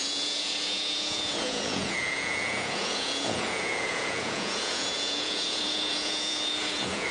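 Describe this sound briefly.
WEN 5662 13.5-amp electric snow thrower running as it clears heavy snow, a steady electric motor and auger whine. Its pitch dips and recovers several times as it bites into the snow, a sign of the motor straining under the load.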